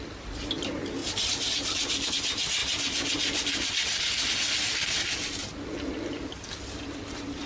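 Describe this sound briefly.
A stiff-bristled scrubbing brush scrubbing a small metal disc coated with cream cleanser, in quick back-and-forth strokes, in two spells with a short pause between.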